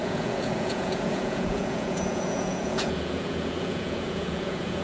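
Steady machine hum, with a few light clicks of small metal parts being handled and one sharper click about three seconds in.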